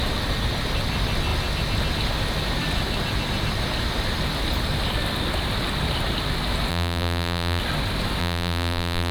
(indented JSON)
{
  "title": "TaoMi, Nantou County - the stream",
  "date": "2015-06-09 18:59:00",
  "description": "Next to the stream, The sound of water streams, Cicadas cry, Frogs chirping",
  "latitude": "23.94",
  "longitude": "120.93",
  "altitude": "468",
  "timezone": "Asia/Taipei"
}